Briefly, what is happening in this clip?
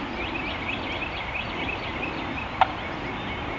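Wild turkeys calling: runs of short, falling high-pitched notes, with sharp clicks scattered through.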